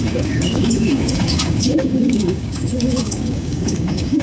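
Domestic pigeons cooing: low, repeated coos.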